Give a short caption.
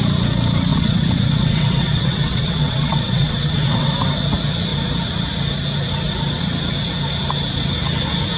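A steady, high-pitched buzzing chorus of insects in the trees.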